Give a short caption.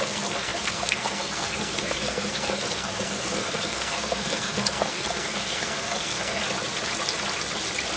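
Fountain water splashing steadily into its basin.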